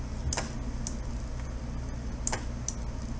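Computer mouse clicking about half a dozen times at uneven intervals, over a low steady hum.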